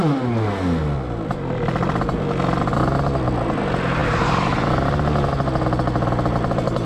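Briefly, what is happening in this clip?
Tuned 100cc two-stroke Yamaha Jog RR scooter engine running under way.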